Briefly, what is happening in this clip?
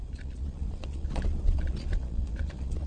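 Car driving over rough desert ground, heard from inside the cabin: a steady low rumble of engine and tyres, with frequent light clicks and rattles throughout.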